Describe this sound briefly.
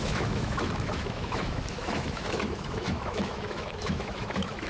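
Waves slapping and knocking against a canoe hull in choppy water.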